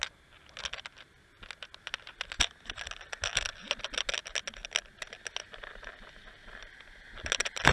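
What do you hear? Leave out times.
Underwater clicks and rattling taps from a bucktail fishing rig, heard through the camera riding on it, as the rig is worked over a sandy bottom.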